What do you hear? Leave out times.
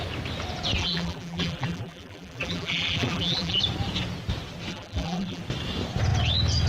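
Outdoor rural ambience with birds chirping and calling, many short high chirps and quick sweeps.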